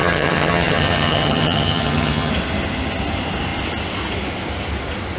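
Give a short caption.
Multiple-unit passenger train pulling away from the platform.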